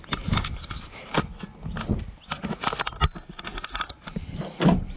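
Footsteps and small clicks and knocks of someone walking up to a van, then a louder clunk near the end as the driver's door is opened.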